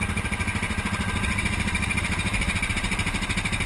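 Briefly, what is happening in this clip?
ATV engines idling steadily with a quick, even putter.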